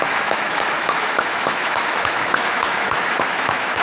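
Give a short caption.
Audience applauding.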